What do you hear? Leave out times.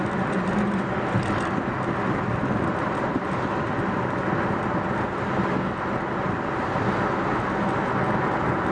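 Steady road noise of a car driving along at a steady speed: tyres rolling on asphalt with the engine running underneath.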